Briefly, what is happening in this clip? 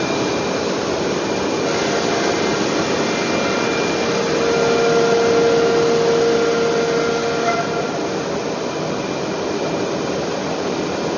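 SCM Morbidelli M600 five-axis CNC machining centre running on wood: a steady loud rushing noise with a high, steady whine.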